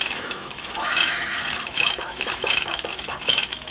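Handling noise as a plastic mermaid doll is waved by hand: a rubbing swish about once a second, with light clicks in between.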